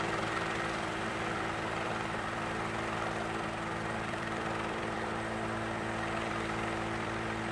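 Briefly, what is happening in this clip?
Bell 412 helicopter running on the ground before take-off, its engines and rotor making a loud, steady sound that holds even throughout.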